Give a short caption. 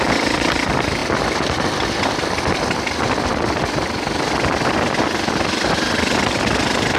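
Motorcycle riding at speed: the engine running under rough, crackling wind buffeting on the microphone.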